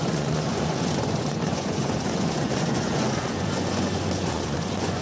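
Classic Mini Clubman's 1275 engine driving in a low gear, running rough on fouling spark plugs; the revs ease off a little about halfway through.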